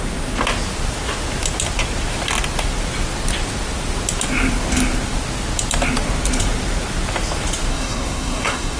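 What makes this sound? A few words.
computer mouse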